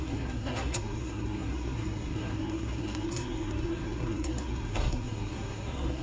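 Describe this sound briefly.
Steady low hum of a lit gas stove burner as a bajra roti is roasted straight over its flame, with scattered light clicks of metal tongs and a knife against the roti and the burner grate.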